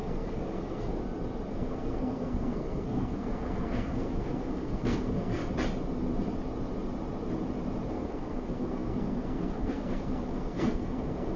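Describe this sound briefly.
Running sound inside a JR 733 series electric train car.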